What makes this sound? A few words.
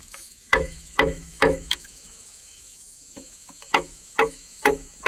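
wood striking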